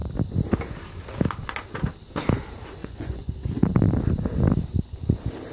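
Plastic-wrapped merchandise and packaging rustling and crinkling as items are moved around in a cardboard box, with irregular small knocks and thumps of handling.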